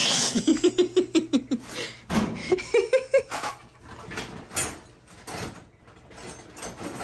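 A person bursting out laughing: a sharp breathy outburst, then a quick run of 'ha' pulses for about two seconds, and a shorter, higher laugh around two and a half seconds in. After that come light knocks and rustling as things are moved about.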